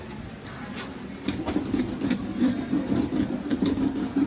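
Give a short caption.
Hand tools scraping and rubbing over a textured cold wax and oil painting on a wooden panel.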